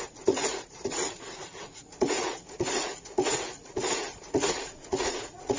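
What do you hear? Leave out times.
Dried jakhya (Cleome viscosa) plants being rubbed and scraped by hand against a flat board to free their sticky seeds.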